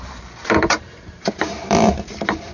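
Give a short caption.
Hollow plastic waterproof quadcopter frame being handled: a few sharp clicks and knocks of the shell.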